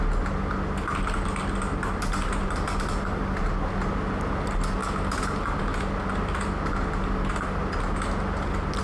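Typing on a computer keyboard: quick, irregular key clicks as a line of code is entered, over a steady low hum.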